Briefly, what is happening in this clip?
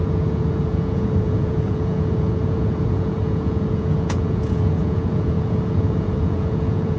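Steady cabin noise inside an Embraer ERJ-170 in flight: the rumble of its GE CF34-8E turbofans and rushing airflow, with a constant hum running through it. A few faint clicks come through now and then.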